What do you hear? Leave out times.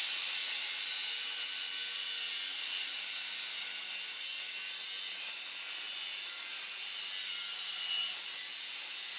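Angle grinder with a cut-off wheel cutting through square steel tube.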